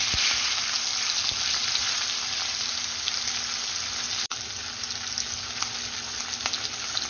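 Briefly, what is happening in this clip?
Turmeric-coated hilsa fish steaks frying in hot oil in a stainless steel kadai: a loud, steady sizzle that starts suddenly as the fish goes into the oil. A few light clicks of a metal spoon against the pan.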